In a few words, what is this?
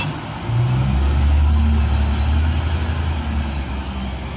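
garbage truck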